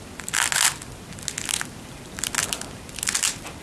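Flaky maple-syrup pecan puff pastry crackling as fingers squeeze and break its crisp layers, in four short bursts.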